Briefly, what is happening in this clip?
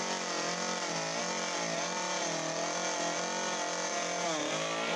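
Gas chainsaw running continuously while carving wood, its engine speed rising and falling constantly as it cuts in and out.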